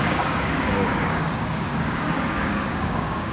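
Steady background noise of an auto repair shop, with faint distant voices near the start and about half a second in.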